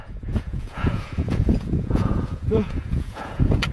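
Wind rumbling on the microphone, with a climber's footsteps and gear rustling as he walks up the snowy summit ridge; a voice says "Go" near the end.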